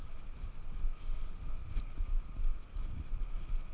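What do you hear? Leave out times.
Wind buffeting the camera microphone of a moving bicycle.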